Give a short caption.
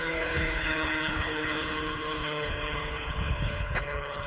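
O.S. Max .50 two-stroke glow engine of a radio-controlled Extra 300S model plane in flight: a steady buzzing drone whose pitch slowly falls and rises several times as the plane flies its passes, over a low rumble.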